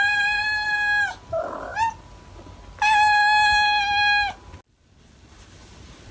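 A cat meowing twice, each a long, drawn-out call of about a second and a half held on one pitch and dropping at the end, with a short rising chirp between them.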